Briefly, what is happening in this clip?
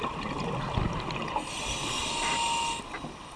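Scuba diver breathing through a regulator underwater.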